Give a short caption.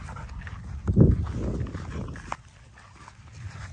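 An XL bully puppy making short, faint dog sounds, many in a row, while it wades in shallow water.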